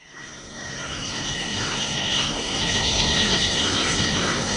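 Insects trilling steadily with birds chirping, a nature ambience that fades in over the first second.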